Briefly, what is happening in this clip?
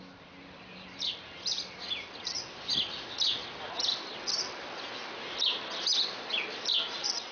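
House sparrow chirping.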